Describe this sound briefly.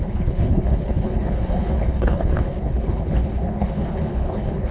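Steady low rumble of wind and road noise on a moving camera's microphone, with a few brief knocks.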